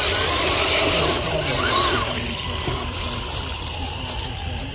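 Small electric motor of an RC crawler whining, rising and falling in pitch with the throttle about two seconds in, over a steady low rumble and scattered crackles.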